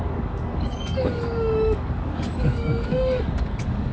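A dog whining twice: a long, slightly falling whine about a second in, then a shorter one that rises at its end, over the low rumble of a vehicle interior.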